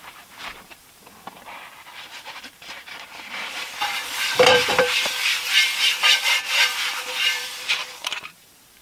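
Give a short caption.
White wine glugging from a glass bottle into a metal cup, among scattered sharp clicks and knocks.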